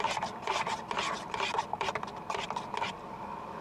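A metal spoon stirring oatmeal in the steel cup of a Joulle Stoke Voltaics electric camp kettle, scraping the bottom and sides in quick repeated strokes. A sharp clink comes near the end as the spoon leaves the cup.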